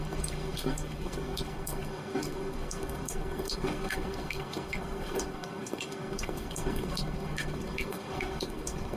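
Water dripping in small, irregular drops, several a second, over a steady low hum.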